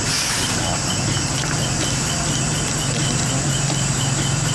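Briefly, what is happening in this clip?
Outdoor ambience of insects chirping in a steady, even pulse.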